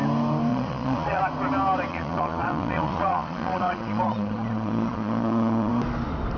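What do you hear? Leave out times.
Several banger racing cars' engines running together, their pitch rising and falling again and again as the drivers accelerate and lift off around the track.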